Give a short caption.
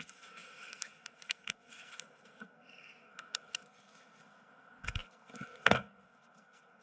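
Hands in work gloves handling a small-engine carburetor and a screwdriver: scattered light metal clicks and rustling.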